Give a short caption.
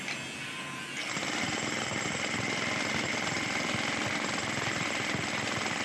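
Handheld electric jackhammer chiselling into concrete with continuous rapid hammering.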